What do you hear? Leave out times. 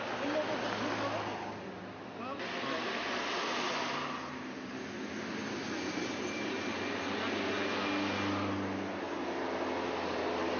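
Road traffic passing.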